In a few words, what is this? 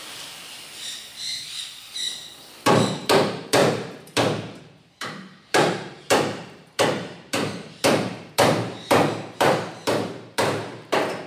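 hammer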